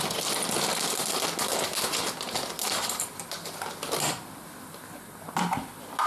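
Plastic crinkling and rattling clicks as a small plastic toy-drone transmitter and its clear plastic packaging are handled, dying down about four and a half seconds in, followed by a few separate sharp clicks.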